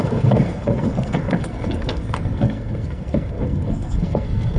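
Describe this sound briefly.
Draft horse's hooves clip-clopping as it walks, along with knocking and rattling of its harness and the vehicle it pulls.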